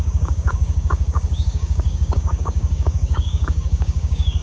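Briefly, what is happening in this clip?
Chickens clucking a few times, about five short clucks spread out, with thin high chirps in between. A steady low hum and faint ticking run underneath.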